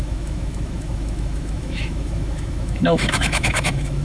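A coin scraping the coating off a scratch-off lottery ticket: a quick run of about ten short scratching strokes in under a second near the end.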